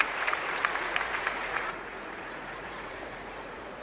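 Scattered handclaps over arena crowd noise for about the first two seconds, then the sound drops suddenly to a faint, dull hall ambience.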